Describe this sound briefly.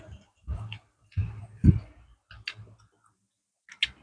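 Spoons and chopsticks clicking and scraping against ceramic plates and bowls while eating, in scattered irregular taps.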